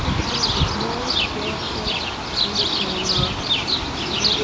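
Small birds chirping: many short, high, falling chirps repeating throughout, over a low rumble.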